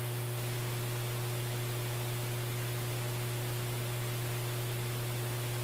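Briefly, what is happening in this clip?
Steady low hum with a fainter higher tone and a faint hiss, unchanging throughout.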